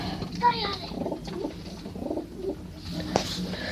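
Domestic pigeons cooing faintly, with a single sharp click a little after three seconds in.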